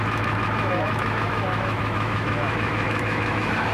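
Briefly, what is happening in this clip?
Steady low hum of an idling ambulance engine, heard from inside the patient compartment.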